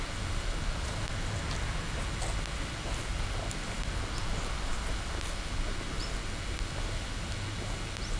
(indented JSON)
{
  "title": "pintsch, cow pasture and electric fence",
  "date": "2011-09-13 12:23:00",
  "description": "On a footpath nearby a cow pasture with an electric fence. The sound of cows eating the meadow, the soft gurgling of a nearby small stream in the background and the permanent electric pulse of the electric fence. In the far distance the sound of the church bells.\nPintsch, Kuhweide und elektrischer Zaun\nAuf einem Fußweg nach einer Kuhweide mit einem elektrischen Zaun. Das Geräusch von fressenden Kühen, das sanfte Gurgeln eines nahen Baches im Hintergrund und der ständige elektrische Schlag des Elektrozauns. In der Ferne das Läuten von Kirchenglocken.\nPintsch, pâture pour les vaches et clôture électrifiée\nSur un chemin a proximité d’une pâture pour vaches avec une clôture électrifiée. Le bruit de vaches broutant dans la prairie, le doux glouglou d’un petit ruisseau dans le fond et les décharges électriques régulières de la clôture sous-tension. Dans le lointain, on entend sonner les cloches d’une église.",
  "latitude": "49.99",
  "longitude": "6.01",
  "altitude": "320",
  "timezone": "Europe/Luxembourg"
}